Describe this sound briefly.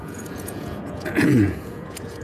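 Small clicks and handling noise.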